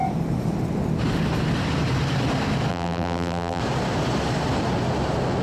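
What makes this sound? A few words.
train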